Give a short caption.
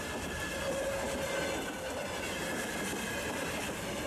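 Freight train of tank cars and open-top gondola cars rolling past close by: a steady loud rumble of steel wheels on rail with irregular clatter.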